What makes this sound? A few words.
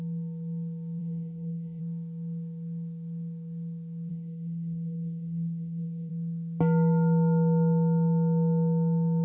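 bell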